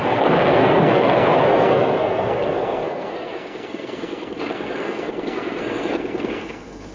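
Battle noise of dense gunfire. It is loudest for the first two seconds or so, then settles to a lower steady din with a few sharper reports, and drops away shortly before the end.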